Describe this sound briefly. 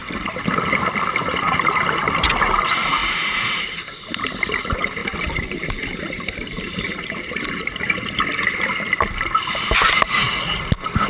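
Underwater sound through a camera housing: a scuba diver's regulator exhausting.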